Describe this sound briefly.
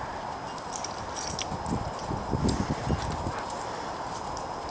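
Dogs' paws thudding and scuffling on dry grass and ground as a white German Shepherd and a puppy run and tussle.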